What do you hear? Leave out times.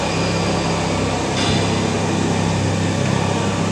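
Steady machine hum of a roll-winding machine and its surroundings, with several short clicks and knocks spread through.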